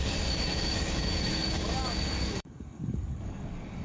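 Steady hiss of air venting from a Ford F-550 fire truck's central tire inflation system as it lets the tires down toward 30 PSI for driving on sand. About two and a half seconds in, the hiss cuts off abruptly and a much quieter low rumble follows.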